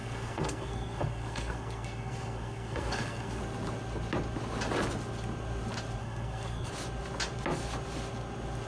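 Several scattered light knocks and bumps from a bed-to-wheelchair transfer on a wooden transfer board, the sharpest near the end, over a steady low room hum.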